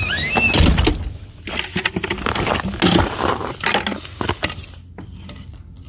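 Footsteps crunching on gravel with irregular knocks and clatter as a baseball bat and a bucket of baseballs are picked up and handled. It is much quieter for the last second or so.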